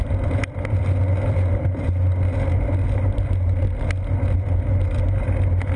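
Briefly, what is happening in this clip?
Loud, steady low drone and rumble of a bicycle rolling along a paved trail: tyre and road vibration carried through a seat-post-mounted GoPro Hero 2 in its housing.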